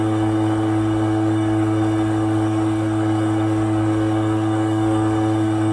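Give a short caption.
Ultrasonic cleaner running with coins in its water bath: a steady electric hum that holds unchanged throughout.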